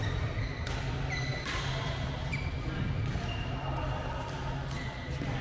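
Badminton shoes squeaking on the court floor as a player moves, with several sharp strikes of racket on shuttlecock, over a steady low hum in the hall.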